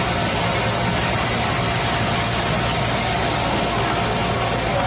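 Steady machine noise of a garment sewing floor: a continuous hiss over a low hum, with no distinct strokes or changes.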